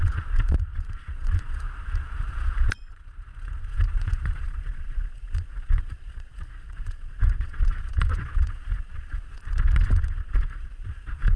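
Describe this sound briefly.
Canyon Strive full-suspension mountain bike descending a dusty dirt trail at speed, heard from an action camera on the rider: gusty wind rumble on the microphone over the hiss of tyres rolling on dirt, with frequent sharp clicks and clatters from the bike over bumps.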